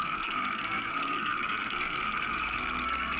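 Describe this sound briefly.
ATV running as it rides along.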